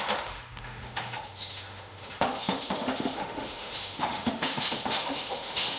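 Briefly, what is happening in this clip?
Motorised marble lift running with a load of marbles, a dense clatter of glass marbles rattling through it over a steady motor hum.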